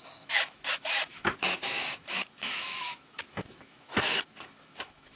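Irregular scraping and rasping strokes with a few sharp knocks in between: hand work on the camper's interior fittings.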